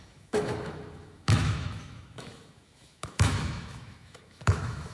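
Basketball bouncing on a hardwood gym floor: about five separate bounces, unevenly spaced, each echoing in the large hall.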